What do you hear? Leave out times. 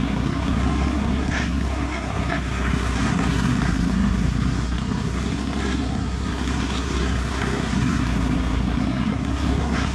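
Mini GP motorcycle engine revving up and down as the bike laps tight turns.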